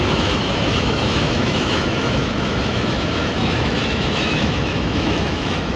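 Pakistan Railways passenger coaches rolling past as the train pulls into the station: a steady noise of wheels running on the rails.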